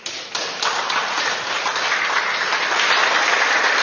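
Applause from legislators in a large chamber. A few scattered claps come first, and within about a second they swell into a steady, loud round of applause.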